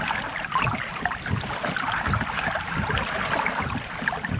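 Water lapping and trickling against a kayak's hull, with many small irregular splashes and ticks.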